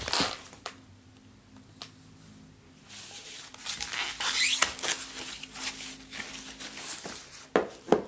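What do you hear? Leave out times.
Plastic wrapping film being torn and crinkled off new white lidded food containers, in two longer spells, with a few sharp knocks as the containers and lids are set down on a wooden table.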